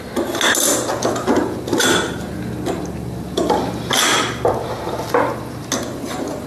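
Thin steel grill rods clinking and tapping against the metal tube side bars of a home-made portable grill as they are fitted into place: a handful of light metallic clicks, the loudest about four seconds in.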